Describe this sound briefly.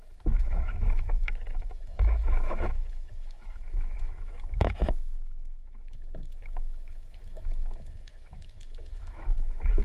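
Water sloshing and splashing around a diver at and just below the sea surface, over a steady low rumble.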